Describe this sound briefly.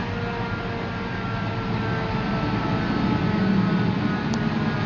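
Steady drone of engines from traffic and idling vehicles.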